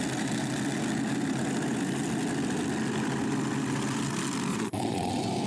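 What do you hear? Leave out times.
Super modified pulling tractors' supercharged engines running loud. First comes a rough, steady engine noise.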